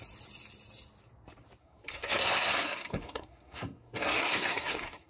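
Two short bursts of mechanical noise from under a diesel pickup during a test start after a fuel-filter change, each about a second long, the first about two seconds in and the second about two seconds later.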